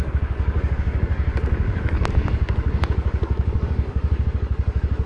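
Motor scooter running as it rides along a road, its engine giving a steady rapid low pulsing, with two sharp clicks in the middle.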